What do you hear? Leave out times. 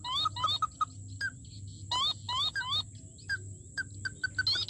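Ruddy-breasted crake calls played as a lure from a small speaker: quick runs of short, evenly repeated clucking notes in bursts.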